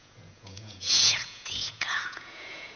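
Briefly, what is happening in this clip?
Soft, breathy speech in three short phrases with brief pauses between them.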